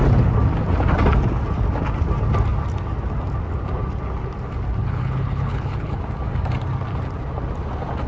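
Toyota Tacoma rolling slowly down a dirt trail: a steady low engine rumble under the crackle of tyres on dirt and loose gravel, with one sharp click near the end.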